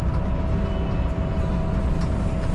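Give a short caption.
Volvo FH540 truck cruising on the highway: the steady drone of its diesel engine mixed with tyre and road noise, with a faint steady whine held above it.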